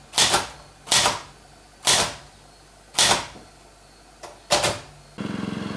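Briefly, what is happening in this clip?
Manual typewriter keys striking one at a time at an uneven pace, each a sharp clack.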